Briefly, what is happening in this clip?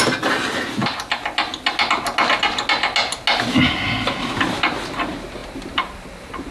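Ratchet wrench clicking in short quick runs as a fuel pump mounting bolt is backed out of a Willys CJ2A Jeep engine block.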